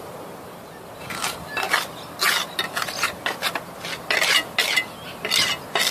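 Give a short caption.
A trowel working mortar on a tiled roof.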